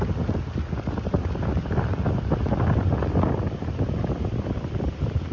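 Wind buffeting the microphone in heavy, uneven gusts over a rain-swollen stream rushing through shallow riffles.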